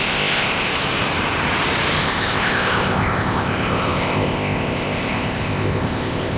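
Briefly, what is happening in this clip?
Steady rushing roar of Niagara Falls and the fast river in the gorge, swelling now and then.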